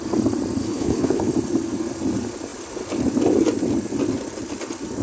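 Motorcycle engine running while riding, heard from the rider's position with road and wind noise; the level swells and dips.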